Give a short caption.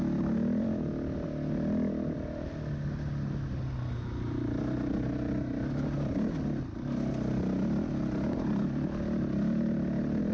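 Husqvarna 701 Enduro's single-cylinder four-stroke engine running under way off-road, its revs rising and falling again and again as the throttle is opened and closed.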